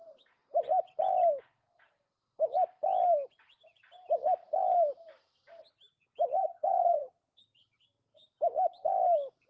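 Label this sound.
pigeon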